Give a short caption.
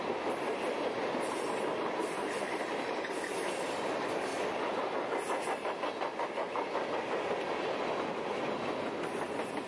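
Freight train of open-top hopper cars rolling past.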